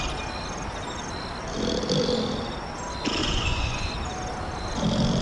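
A person snoring in slow, even breaths: a low rumbling snore about one and a half seconds in and again about four and a half seconds in, each cycle also holding a hissy, higher breath about a second and a half after the rumble.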